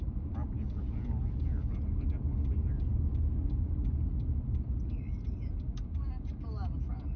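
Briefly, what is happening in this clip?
Steady low rumble of a car's tyres and engine heard from inside the cabin while driving on a country road.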